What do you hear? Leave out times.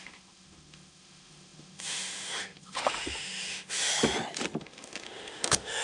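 A hooked largemouth-type bass being landed at the side of a kayak.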